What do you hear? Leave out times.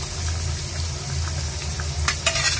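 Shankarpali dough pieces deep-frying in a kadhai of oil, bubbling and sizzling steadily over a low hum, while a perforated metal spoon turns them.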